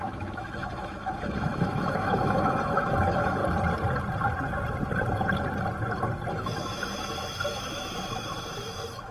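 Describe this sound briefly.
Scuba diver breathing underwater through an open-circuit regulator.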